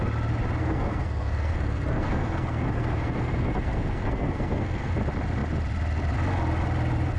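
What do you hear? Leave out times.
Honda CD125T Benly's 125 cc air-cooled parallel-twin four-stroke engine running steadily under way, its pitch rising and falling a little with the throttle.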